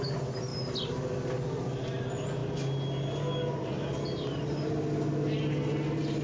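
Small ride tractor running along its guide track with a steady low hum.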